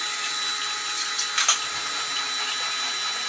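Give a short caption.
Froothie Optimum 600 slow masticating juicer running as it squeezes produce and pushes out pulp, a steady grinding noise with a thin whine.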